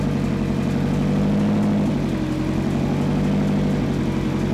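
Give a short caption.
Turbocharged Toyota 1ZZ-FE four-cylinder engine in an MR2 Spyder idling steadily during its first run after the build.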